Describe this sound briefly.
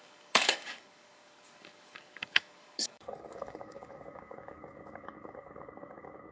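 Ninja DualBrew Pro coffee maker running a steady hum while it dispenses hot water.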